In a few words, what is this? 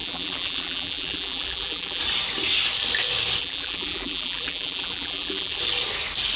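water tap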